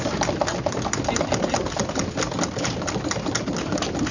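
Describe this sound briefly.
A room full of people doing a drum roll by drumming rapidly on wooden tables and benches: a fast, continuous patter of many overlapping taps.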